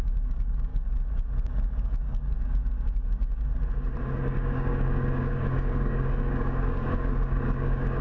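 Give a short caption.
Single-engine light aircraft's engine and propeller heard from the cockpit.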